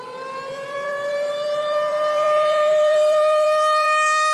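Civil defense siren sounding a tornado warning. It winds up slowly in pitch over the first couple of seconds, then holds one steady wail that eases slightly near the end.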